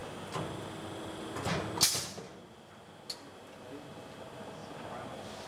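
Aluminium corner crimping machine working a window-frame corner: a knock, then a short, loud hiss about one and a half seconds in, and a single sharp click a second later.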